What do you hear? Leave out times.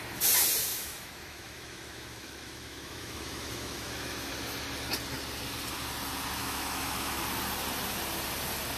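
Fire engine's diesel engine running steadily.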